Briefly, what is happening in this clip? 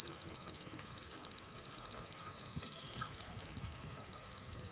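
Insects chirring in a steady, unbroken high-pitched drone, with a few low thumps and rumbles close by now and then.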